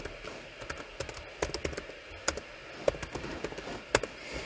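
Computer keyboard typing: faint, irregular keystrokes.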